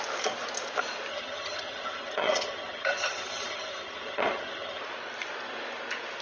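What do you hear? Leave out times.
Wooden spoon and spatula tapping and scraping against a glass mixing bowl and a ceramic quiche dish as a thick egg-and-vegetable mixture is spooned in and spread.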